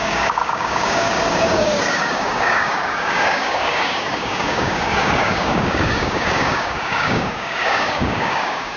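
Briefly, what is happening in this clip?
An SNCF BB 22300-series electric locomotive passes with a whine that drops in pitch.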